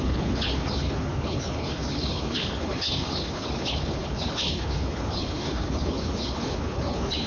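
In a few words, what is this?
opera singer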